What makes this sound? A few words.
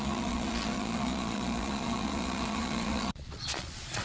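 machine hum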